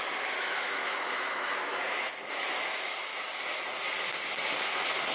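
Cutting torch flame hissing steadily as it melts a seized bearing race off a windmill compressor's crankshaft, briefly dipping about two and a half seconds in.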